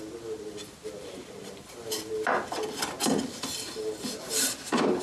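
MDF zero-clearance insert being set into the throat-plate opening of a Makita 2708 table saw and pressed down: wood scraping and knocking against the saw table. There are three sharper knocks, the first about halfway through and the loudest. This is a snug test fit, with the insert not yet seating fully.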